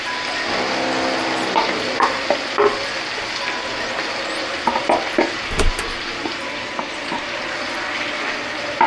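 Hot oil sizzling steadily in a frying pan as marinated chicken pieces go in on top of fried onions, with sharp clinks and knocks in three clusters: about one and a half to two and a half seconds in, around four and a half to five and a half seconds in, and near the end.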